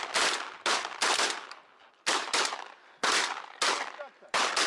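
A volley of shotgun shots from several hunters firing at geese overhead. There are about ten shots, many in quick pairs, with short gaps between the groups.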